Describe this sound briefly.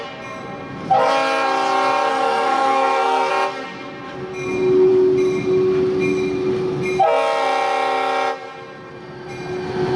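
CSX GP40-2 diesel locomotive sounding its air horn for a road grade crossing in about six blasts of different lengths, one of them short. Between the blasts and after the last one, the locomotives' EMD 16-cylinder two-stroke diesels and wheels are heard running past over the crossing.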